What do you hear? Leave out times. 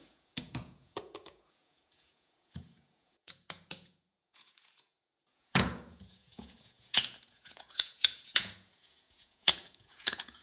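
A series of knocks and thunks of containers being handled and set down on a wooden counter.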